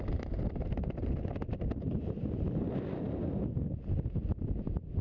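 Wind buffeting the camera microphone under an open parachute canopy: a loud, low rumble that rises and falls irregularly, with occasional short crackles.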